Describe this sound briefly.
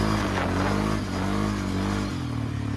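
ATV engine running under throttle, its pitch rising and falling with the throttle.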